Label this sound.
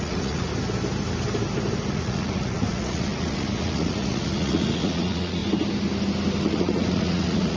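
bus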